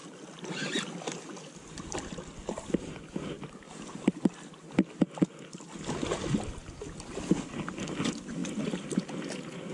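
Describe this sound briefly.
A hooked mullet being fought on a spinning rod.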